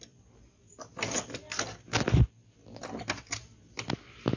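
Clicks and knocks of a car battery being lowered into its plastic tray in the engine bay, with one heavier thud about two seconds in as it is set down, then lighter clicks of handling near the terminals.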